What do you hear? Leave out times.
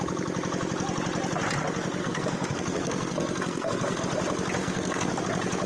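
An engine running steadily at an even speed, with scattered splashes from fish thrashing in the water.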